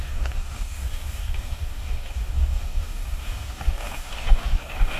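Wind buffeting the microphone of a helmet-mounted camera during a fast ride down a paved street: a steady low rumble, with a few sharp knocks about four to five seconds in.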